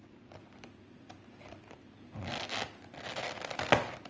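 Thin clear plastic lid being pressed down onto a plastic tub: crackling plastic that ends in a sharp snap about four seconds in as the lid clicks shut.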